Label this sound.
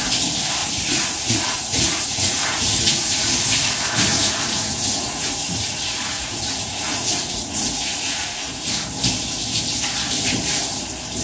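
shower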